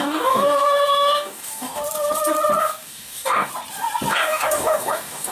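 Chicken clucking and calling: two drawn-out calls in the first three seconds, then a string of short, sharp clucks.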